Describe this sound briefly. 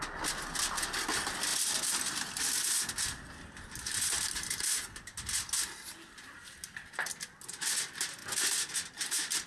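Aluminium foil crinkling and rustling as it is peeled back off a disposable foil pan, in irregular runs of sharp crackles.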